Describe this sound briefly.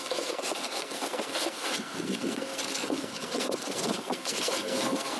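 A cloth being rubbed by gloved hands around the base of a stainless-steel stovepipe flue and its rubber roof boot: soft irregular scuffing and small handling clicks.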